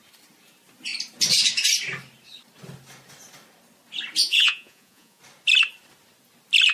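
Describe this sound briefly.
Budgerigar calling: a short chattering burst.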